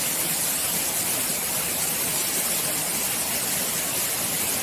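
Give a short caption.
Stream water rushing, a steady even hiss that does not change.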